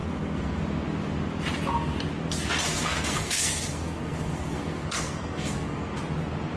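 Steady low workshop hum with a handful of short scraping knocks from a tape measure being handled against the car body, the loudest about three and three and a half seconds in.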